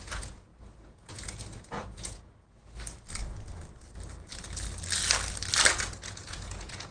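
Foil wrapper of a Topps Chrome baseball card pack being torn open and crinkled by hand. The crackling comes in short bursts and is loudest about four and a half to five and a half seconds in, as the wrapper is peeled back.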